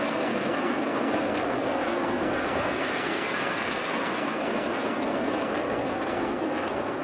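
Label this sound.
jet aircraft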